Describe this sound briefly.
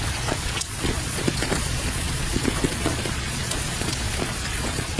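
Steady rain falling on a puddle and wet ground.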